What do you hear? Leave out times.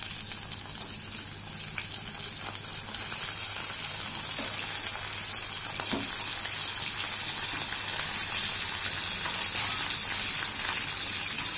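Mutton pieces sizzling in hot oil with fried onions as they are stirred with a wooden spoon.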